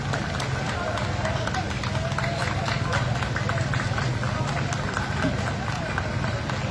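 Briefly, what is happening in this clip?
Voices over steady outdoor street noise, with many short sharp clicks throughout.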